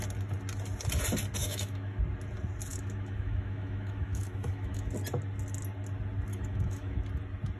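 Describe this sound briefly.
Hands at a modelling workbench: tissue paper rubbing and crinkling in irregular rustling spells, and small plastic parts and tools clicking as they are handled, over a steady low hum.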